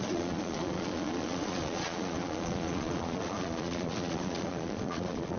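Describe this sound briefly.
Rear-loading garbage truck with a rotary packer running: a steady mechanical rumble and clatter with a low engine hum under it, and scattered knocks as bags are swept into the hopper.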